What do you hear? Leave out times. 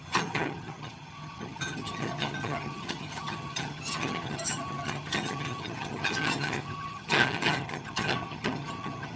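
Komatsu PC200LC-7 excavator's diesel engine running as it works its hydraulics.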